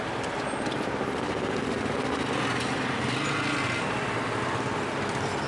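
Engines of slow, stop-and-go road traffic. A small engine's fast firing rhythm swells and passes close about two seconds in, and a brief hiss follows about a second later.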